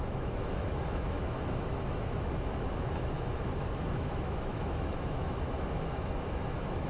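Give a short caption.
Steady flight-deck noise of an Airbus A320 on descent: airflow and engine noise, even and unbroken, deepest in the low range.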